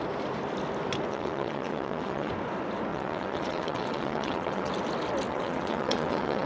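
Steady rushing, watery noise, with a few faint clicks scattered through it.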